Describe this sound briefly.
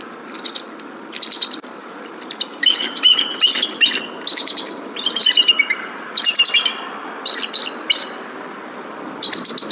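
Bald eagles calling.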